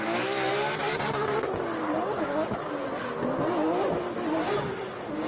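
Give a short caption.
Drift car driven hard, its engine note rising and falling again and again as the revs are worked, over tyre squeal as it slides.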